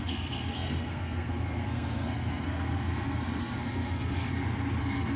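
Diesel locomotives of an approaching freight train, a steady low rumble building slightly, with the locomotive bell ringing faintly.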